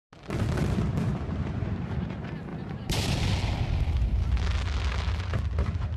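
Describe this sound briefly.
Fireworks display.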